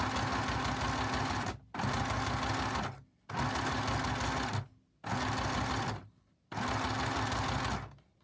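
Domestic electric sewing machine zigzag-stitching a fabric ruffle onto a paper card, running in about six short bursts of rapid needle strokes with brief stops between them as the fabric is folded.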